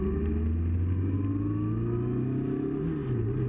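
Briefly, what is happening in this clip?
Motorcycle engine heard from the rider's seat over wind noise.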